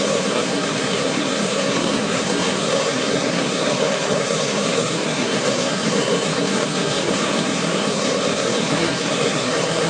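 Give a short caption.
RANEW 130 zigzag sewing machine running steadily under motor power, its needle stitching a free-motion embroidery border.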